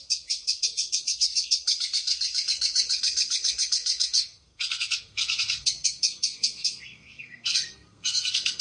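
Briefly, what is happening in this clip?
Long-tailed shrike (cendet) singing. It starts with a string of short, separate high phrases.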